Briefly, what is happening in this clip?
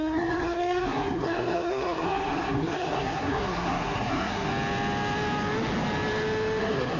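Kawasaki ZX-10R's inline-four engine at full throttle through a loud exhaust.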